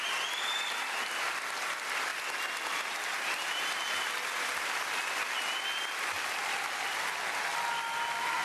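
Theatre audience applauding steadily, with whistles rising and falling above the clapping.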